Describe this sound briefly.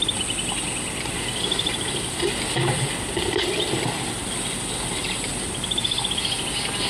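Outdoor wildlife ambience: a steady high insect hiss with repeated short trilling calls.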